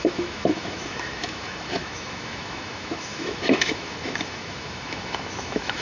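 Scattered sharp clicks and knocks of wood as sticks are handled and moved around a smoky campfire. Two come in quick succession at the start, the loudest a little past halfway, and another near the end, over a faint steady hiss.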